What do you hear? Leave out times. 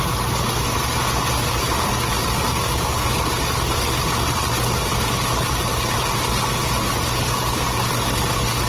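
Steady low mechanical hum from a koi pond's pump under an even wash of water noise, as the koi churn the surface while feeding.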